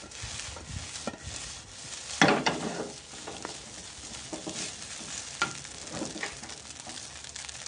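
Fried rice with egg sizzling in a metal wok over high heat while a wooden spatula stirs and scrapes it. A steady hiss runs throughout, with separate spatula strokes on top, the loudest about two seconds in.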